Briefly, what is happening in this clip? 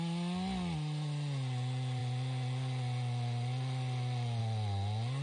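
Chainsaw running at high revs while cutting timber, its engine note sagging and recovering again and again as the chain bogs in the wood.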